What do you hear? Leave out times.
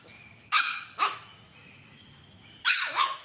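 Pomeranian puppies yapping: short, high-pitched barks in quick runs of several.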